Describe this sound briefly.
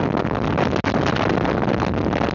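Loud, steady rush of wind on the microphone from a car moving at speed.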